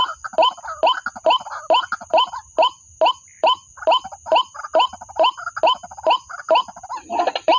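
Calls of a white-breasted waterhen (ruak-ruak), a short upward-sweeping 'kwak' repeated very evenly about two and a half times a second, over a steady high-pitched whine.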